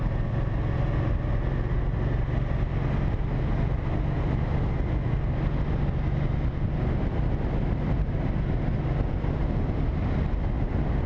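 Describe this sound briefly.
Cruiser motorcycle running at a steady road speed, its engine hum mixed with wind rushing over the microphone.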